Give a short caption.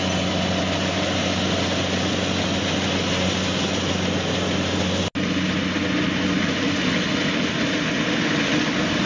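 Kubota DC-70 combine harvester's diesel engine running steadily while the machine cuts and threshes rice, a constant drone with the dense whir of its machinery.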